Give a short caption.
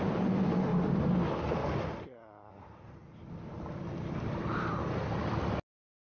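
Wind and sea noise.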